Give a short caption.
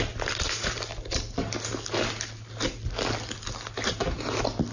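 Hands squishing, stretching and pressing a large mass of sticky slime mixed with foam beads.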